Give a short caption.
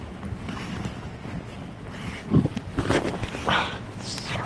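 Pit bulls digging and nosing at a hole in dirt.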